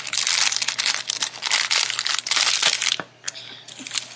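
Clear plastic bag around a squishy toy crinkling as it is handled and set down, stopping about three seconds in.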